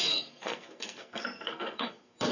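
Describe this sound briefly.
Hand hammer striking a red-hot steel knife blade on an anvil, each blow ringing high off the anvil.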